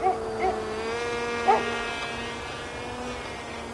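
Motor and propeller of a Zagi flying-wing RC plane buzzing steadily overhead, its pitch dipping slightly and coming back up about a second in. A few short, high yelps cut in over it, most of them in the first two seconds.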